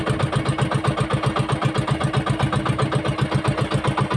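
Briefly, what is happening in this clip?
Fishing boat's small inboard engine running steadily at low speed, with a fast, even chugging pulse.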